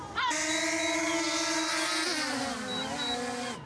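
A small quadcopter drone's propellers whining close by as it comes in to land. The steady hum drops in pitch a little past two seconds in and cuts off just before the end as the motors stop.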